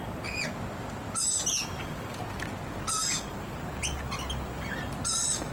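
Young noisy miners going "cheep cheep": short, high cheeps, one every second or so.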